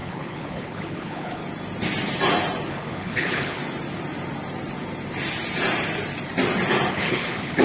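Steady machine hiss from a bottling and labelling line, broken by about five short bursts of crinkling as plastic water bottles are grabbed and handled in bunches.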